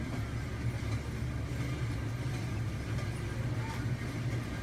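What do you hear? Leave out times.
Mine-train ride cars rolling along their track with a steady low rumble.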